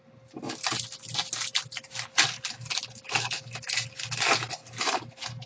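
Wrapper of a Topps Chrome jumbo baseball card pack being torn open and crinkled by hand: a dense run of crackles starting about half a second in.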